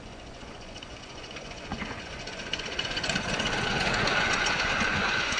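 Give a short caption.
A 5-inch gauge coal-fired live steam locomotive, a Martin Evans Simplex, running past close by with a rhythmic clatter.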